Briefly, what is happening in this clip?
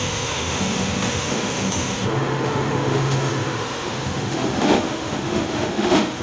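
Chopped onion and tomato sizzling in oil in a metal kadai while a steel slotted spatula stirs and scrapes against the pan.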